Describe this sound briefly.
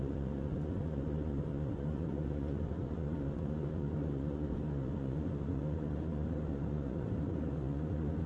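Airbus A320neo cabin noise: a steady drone of the jet engines and rushing air, with a faint steady hum riding on it.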